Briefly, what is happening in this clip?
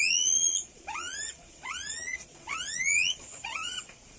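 Guinea pig squealing while being held and given an injection under the skin.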